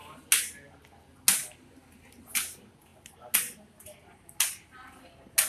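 Sharp hand claps keeping a steady beat, about one a second, six in all.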